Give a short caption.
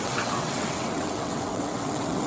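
High-pressure washer jet blasting a truck's wheel and tyre: a loud, steady hiss of spray with water spattering off the rubber, rim and wheel arch.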